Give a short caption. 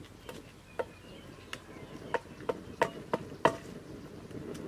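Water poured into and sloshed around in a metal wok as food is washed by hand.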